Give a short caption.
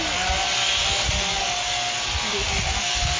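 Electric sheep-shearing clippers buzzing steadily through fleece, with sheep bleating several times in the background.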